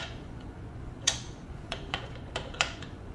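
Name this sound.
bicycle pedal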